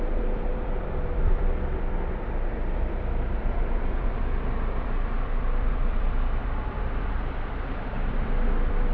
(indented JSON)
{
  "title": "from/behind window, Mladinska, Maribor, Slovenia - at night",
  "date": "2012-10-20 22:53:00",
  "description": "chopper monitoring football match, fans shouts",
  "latitude": "46.56",
  "longitude": "15.65",
  "altitude": "285",
  "timezone": "Europe/Ljubljana"
}